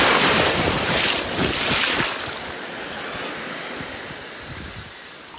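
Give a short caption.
Shallow surf washing in over sand, with wind buffeting the microphone.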